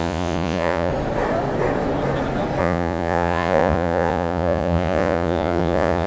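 Many voices chattering in a large, echoing exhibition hall, with dogs barking and yipping among them.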